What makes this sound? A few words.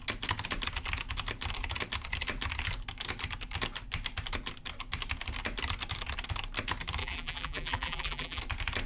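computer keyboard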